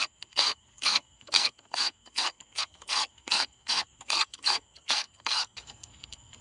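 Milwaukee M12 Fuel cordless impact hammering camshaft bearing-cap bolts loose on a Pentastar 3.6L aluminium cylinder head, in a rapid series of short trigger bursts, two or three a second, that stop about six seconds in. Faint clicks of parts being handled follow.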